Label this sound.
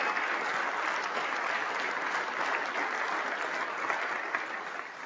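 applause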